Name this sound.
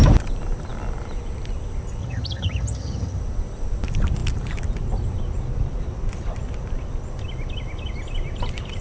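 fishing cast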